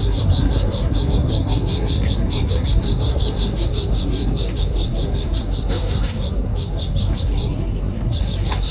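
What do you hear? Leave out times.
Insects trilling steadily, a high, rapidly pulsing drone over a low rumble.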